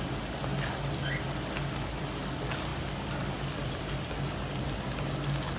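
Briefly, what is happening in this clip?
Red kidney beans, onions and tomatoes sizzling and simmering in a wok, a steady hiss, with a few light scrapes of a wooden spatula stirring. A steady low hum runs underneath.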